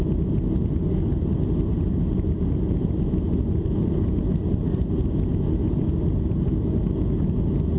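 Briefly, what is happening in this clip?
Steady low rumble inside the cabin of a Boeing 737-800 in flight just after takeoff: its CFM56-7B engines and the airflow past the fuselage.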